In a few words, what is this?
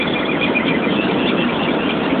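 bird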